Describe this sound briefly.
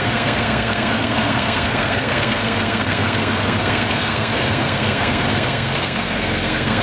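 Battered jumbo squid deep-frying in a fryer of hot oil: a steady sizzle and bubbling, with a steady low hum beneath it.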